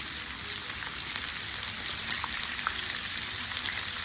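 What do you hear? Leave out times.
Thick-cut bacon strips sizzling on the hot steel plate of a Blackstone flat-top griddle: a steady, dense hiss of frying fat with many small crackles.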